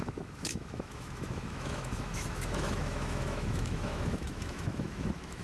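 A vehicle driving over a rough bush track: a steady low rumble with many small knocks and rattles.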